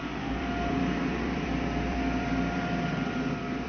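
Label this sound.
ventilation fan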